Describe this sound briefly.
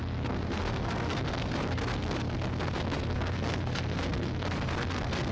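Motorcycle riding at a steady speed: the engine runs evenly under wind rushing over the microphone, loud and unbroken.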